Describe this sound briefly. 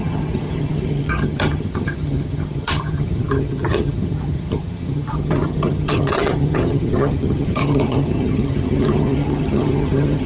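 Scattered small clicks and taps of hands handling sewing-machine parts and screws during reassembly.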